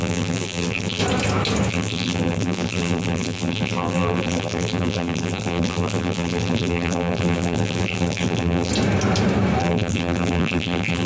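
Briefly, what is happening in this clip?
Cooking oil heating in an aluminium kadai over a gas burner: a steady hissing sizzle with scattered small crackles and pops.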